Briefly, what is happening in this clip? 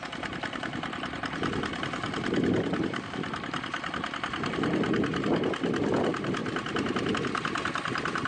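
Kubota ZT155 walking tractor's single-cylinder diesel engine running under load as its cage wheels churn through paddy mud, with irregular lower surges through the first two-thirds.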